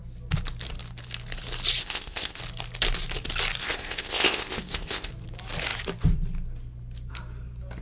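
Plastic wrapper of a football trading card pack crinkling and tearing as it is opened, loudest about one and a half and four and a half seconds in, with a couple of soft thumps.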